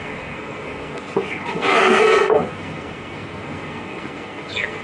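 A kitchen knife drawn through rolled dough and scraping on a wooden board: one loud rasping scrape about two seconds in, with a few lighter taps around it. Near the end, a small bird starts chirping in short falling notes.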